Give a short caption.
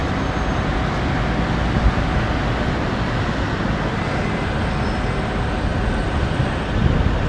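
Steady city traffic noise rising from the streets below, with wind rumbling on the microphone.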